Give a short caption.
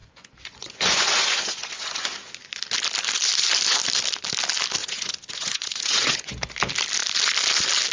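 Foil wrappers of 2022 Bowman Draft Jumbo card packs being torn open and crinkled. The crinkling runs in long stretches broken by short pauses.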